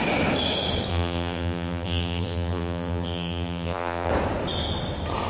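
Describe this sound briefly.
Court shoes squeaking and scuffing on a badminton court floor in a hall with reverberation, in two bursts of short high squeaks.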